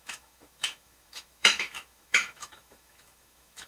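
Eating sounds at close range: a string of short smacks and clicks, about seven of them, the loudest pair a little under two seconds in and again about half a second later.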